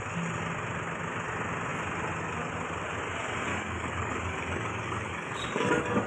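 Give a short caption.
Mahindra tractor's diesel engine running steadily while it works its front loader, the bucket down and pushing along the dirt.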